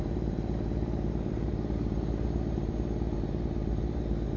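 A fishing boat's engine running steadily under way, a continuous low drone with a fast, even throb.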